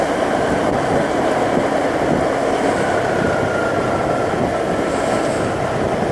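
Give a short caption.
Steady wind rush on a helmet-mounted microphone over the noise of a moving motorcycle.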